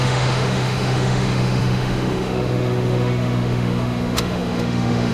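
Steady low hum of a motorboat engine running at a constant speed, over a wash of wind and water noise, with one sharp click about four seconds in.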